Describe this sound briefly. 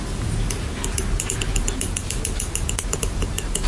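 Hobby side cutters snipping plastic model-kit parts off their runner and trimming the gate nubs.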